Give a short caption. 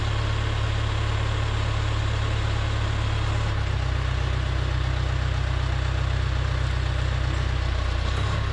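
John Deere 410B backhoe's diesel engine running steadily while the boom and jaw bucket are worked. Its note shifts a few times as the hydraulics take load.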